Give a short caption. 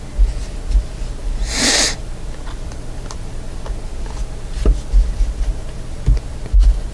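Glossy trading cards handled on a tabletop.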